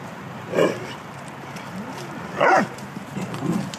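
Doberman giving two short play barks about two seconds apart, the second louder, with softer lower sounds between and after them.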